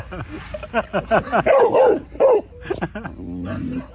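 Rottweiler puppy barking at a young chicken in a quick run of about five short barks, then a lower drawn-out sound. The barks come from a play bow: the puppy is wary of the bird but trying to play with it.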